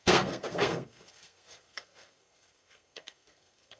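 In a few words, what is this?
power tool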